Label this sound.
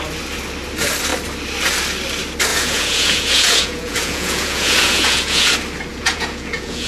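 concrete tool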